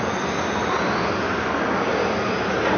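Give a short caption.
Several RC model cars' electric motors whining, the pitch of each rising and falling as the cars accelerate, brake and corner on the track, echoing in a sports hall.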